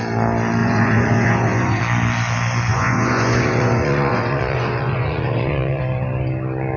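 Small boat's engine running steadily at a constant speed, a low even drone with water and wind noise over it.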